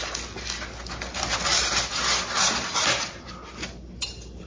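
Soft rustling and crinkling of clear plastic wrap being pulled off stainless steel griddle handles, the handles rubbing on styrofoam, with small clicks and one sharper click about three seconds in.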